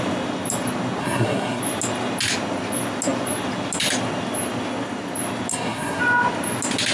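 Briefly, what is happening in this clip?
Computer mouse clicking.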